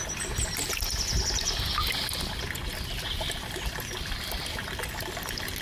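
Water trickling and dripping from a hand and a small fish, with small splashes in a plastic bucket, as a young carp is scooped out of the water and held. A few short sharp splashes or clicks stand out.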